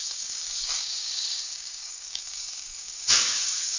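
Red snapper fillets sizzling in a hot cast iron skillet, with a few light taps of the spatula. About three seconds in, the sizzle jumps sharply louder as a fillet is turned over onto its other side.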